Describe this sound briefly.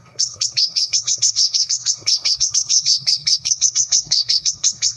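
Brown-throated sunbird (kolibri kelapa) singing.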